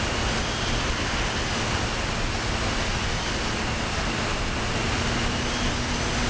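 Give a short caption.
Radio-control model airplane in flight, heard from a camera riding on it: a steady rush of wind over the microphone with the hum of the motor and propeller running underneath at a near-constant pitch.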